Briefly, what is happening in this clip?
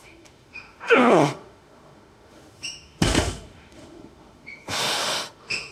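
A 315-pound barbell with rubber bumper plates being deadlifted for reps.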